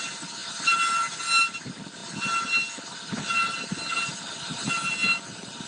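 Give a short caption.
CNC router spindle carving a wood panel.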